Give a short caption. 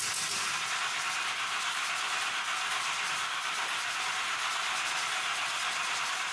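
Pulling-truck engine being cranked over by its starter without catching.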